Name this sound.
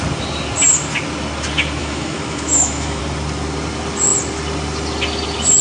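bird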